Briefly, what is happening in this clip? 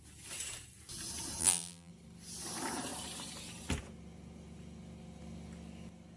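Curtains being drawn open along their rod.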